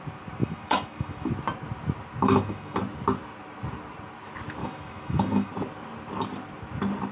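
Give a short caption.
An adjustable wrench clicking and knocking against a nut and the metal lamp base as the nut on the threaded stem is worked loose and removed. Irregular light metallic clicks with a few sharper clanks.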